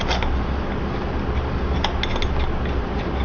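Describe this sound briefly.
Light metal clicks and clinks of hardware being handled and tightened on the pivot bracket of a steel monitor mounting arm.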